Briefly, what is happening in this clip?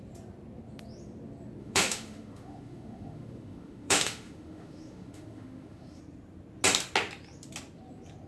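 Double Bell Vorpal Bunny (aDB796-1) gas blowback BB pistol firing about fourteen single shots, each a sharp crack.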